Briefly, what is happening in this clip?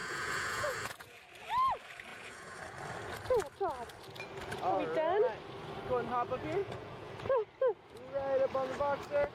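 Zip-line trolley pulleys running along the steel cable.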